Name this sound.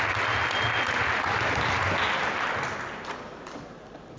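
applause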